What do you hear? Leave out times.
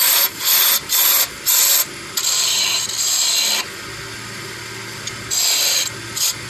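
A turning tool cutting a small wood blank spinning on a lathe, shavings peeling off. The cuts come in short, repeated passes with brief pauses between them.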